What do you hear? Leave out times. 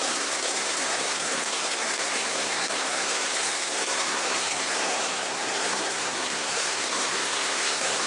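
Fast whitewater current rushing over rocks: a steady hiss with no breaks.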